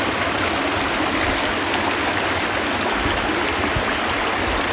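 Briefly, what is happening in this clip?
Shallow mountain stream running over stones, with occasional low thumps.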